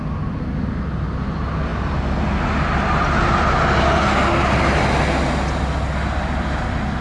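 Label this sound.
traffic and ship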